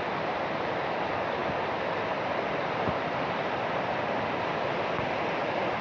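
Steady rain falling, an even hiss with a couple of sharp ticks about three and five seconds in.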